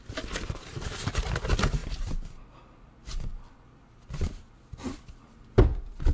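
A cardboard box being opened and handled: its flaps are pulled back with a run of scraping and rustling, then the box is shifted in short bursts, ending in a couple of dull thumps, the first of them the loudest sound.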